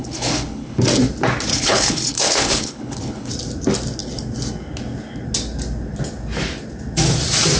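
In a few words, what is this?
aluminium foil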